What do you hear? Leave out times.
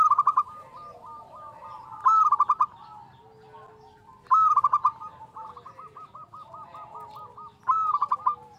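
Local-strain zebra dove (perkutut lokal) cooing in its flute-like voice.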